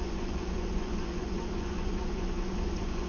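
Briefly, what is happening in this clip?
Optare Solo midibus's diesel engine idling steadily, heard from inside the passenger saloon as a constant low hum.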